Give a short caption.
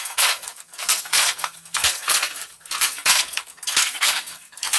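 Wooden handloom weaving Troso cloth: the shuttle and beater clack in a steady, fast rhythm, stroke after stroke.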